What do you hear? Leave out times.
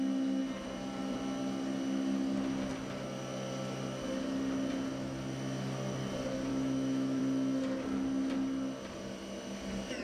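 Haas TM-1 CNC mill cutting an aluminium part with an end mill under flood coolant: the spindle and cut hold steady whining tones.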